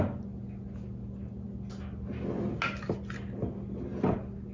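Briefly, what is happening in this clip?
A small measuring cup knocking and clinking against a glass measuring jug and a metal muffin tin as egg batter is scooped and poured.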